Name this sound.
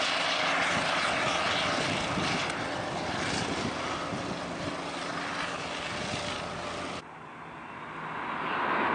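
jet airliner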